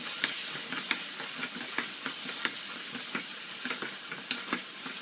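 A wooden spatula stirs tomato sauce into minced beef, onions and bell peppers in a stone-coated frying pan, with irregular scrapes and taps against the pan over a steady sizzle of the sauce frying.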